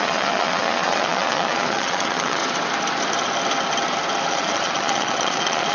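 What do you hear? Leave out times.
Massey Ferguson 385 tractor's four-cylinder diesel engine running steadily under load, driving a tubewell pump through belts and a pulley shaft, with a mechanical knocking rhythm from the running drive.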